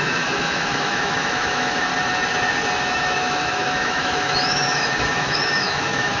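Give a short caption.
Crankshaft grinding machine running with a tractor crankshaft mounted, a steady whirring hum with two high whine tones held throughout.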